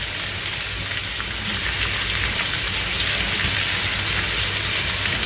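Beef trimmings and chopped onion frying in a cast-iron pan over low heat: a steady sizzle with small crackles.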